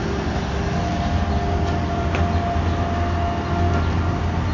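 Steady low hum and rumble with a faint steady whine above it, and a faint tick a little past the middle; no distinct event stands out.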